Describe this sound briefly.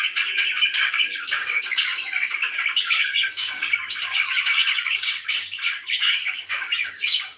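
Several budgerigars chattering and chirping without a break: a dense, high twittering warble full of quick sharp clicks and chirps.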